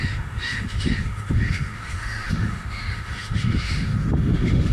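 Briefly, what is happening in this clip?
A flock of gulls calling over and over, short harsh calls overlapping one another. Underneath, gusts of wind rumble on the microphone.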